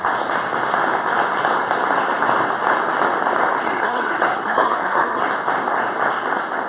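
Audience applauding: dense clapping that starts suddenly and begins to die down near the end.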